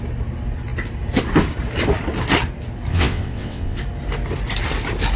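Irregular knocks and cracks of rotted wooden garage framing being broken apart, the sharpest about one and two seconds in.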